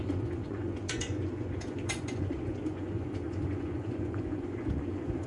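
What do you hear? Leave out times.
A pot boiling on a stove, a steady bubbling and hiss, with a few short sharp clinks of pots or utensils scattered through it.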